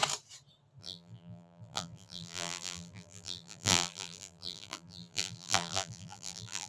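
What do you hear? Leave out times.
Old ceiling board being broken and snapped by hand into smaller pieces.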